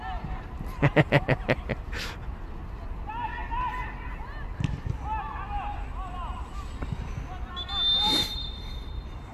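Players' distant shouts and calls across a football pitch, with a quick run of about seven sharp knocks about half a second in and a short, loud burst of noise near the end.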